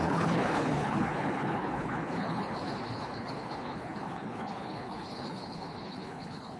Contención Island Day 61 inner west - Walking to the sounds of Contención Island Day 61 Saturday March 6th
The Drive
Two runners
two cars
one plane
In the sunshine
a blue tit calls
and a nuthatch responds
Pushed by tree roots
the kerb stones
billow down the street
6 March 2021, 09:05